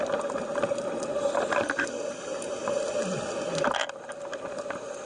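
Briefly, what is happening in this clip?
Underwater scuba breathing: two long rushes of exhaled regulator bubbles with a low rumble.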